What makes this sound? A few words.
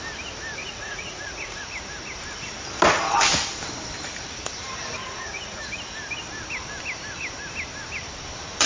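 knock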